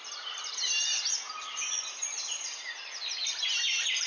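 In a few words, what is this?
bird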